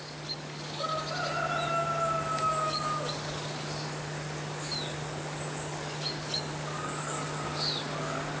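Birds calling outdoors in short high chirps, with a longer drawn-out call, slightly falling in pitch, from about a second in for some two seconds. A steady low hum runs beneath.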